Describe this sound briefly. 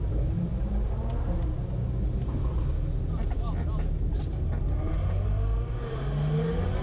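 Ferrari engine heard from inside the cabin, accelerating hard with its pitch climbing and dropping back at each gear change, over a heavy low road rumble.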